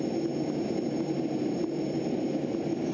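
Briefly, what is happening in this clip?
Steady cockpit drone of a T-38 chase jet in flight: engine and airflow noise, even and unchanging throughout.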